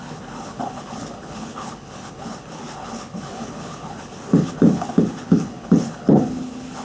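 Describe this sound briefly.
Paintbrush working over a stretched canvas: faint rubbing of the bristles.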